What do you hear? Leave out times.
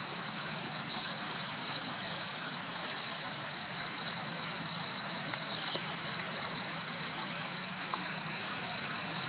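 Steady, loud, high-pitched insect chorus over an even hiss.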